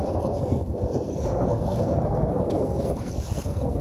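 Steady wind buffeting the microphone, over choppy water splashing against a kayak hull.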